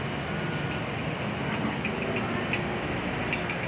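Large coach's diesel engine idling steadily at the roadside, mixed with street traffic noise, with a few faint light clicks about halfway through.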